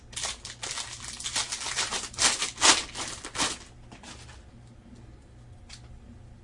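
Trading card pack wrapper crinkling and tearing as it is opened, for about four and a half seconds, then a single light tick near the end.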